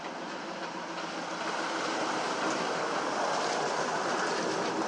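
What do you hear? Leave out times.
Engine running and floodwater rushing under the body, heard inside the bare-metal cab of an old stripped-out vehicle driving through a flood. The sound is a loud, steady din that swells and eases, with a few sharp knocks and rattles from the cab now and then.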